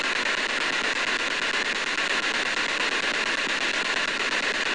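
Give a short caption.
P-SB7 spirit box sweeping through radio stations, played through a small external Altec Lansing speaker: a steady loud hiss of radio static.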